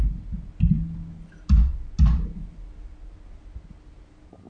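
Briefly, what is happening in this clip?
Rapid typing on a computer keyboard, in bursts with short pauses.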